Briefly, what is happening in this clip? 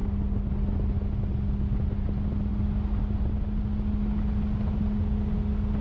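Bass boat's Mercury Pro XS outboard engine running steadily, a loud even drone over a rushing noise.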